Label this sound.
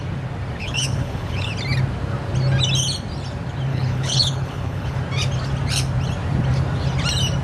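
lorikeet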